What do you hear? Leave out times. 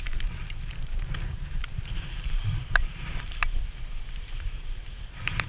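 Wind rumbling on the camera microphone during a rappel, with scattered sharp clicks and scrapes from boots and rope gear against the snowy rock.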